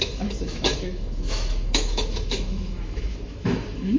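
Metal fork clinking and scraping against a ceramic plate while eating: a series of short, light clinks spread through the few seconds, over a low steady hum.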